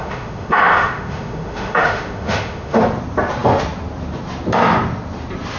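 A wooden shelf board being set down on and shifted along metal wall brackets: a string of irregular wooden knocks and clunks with a short ring. The loudest come at the start, about half a second in and about four and a half seconds in.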